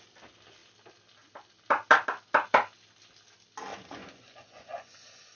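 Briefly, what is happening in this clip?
A wooden spoon stirring flour into melted butter in a pot to make a roux.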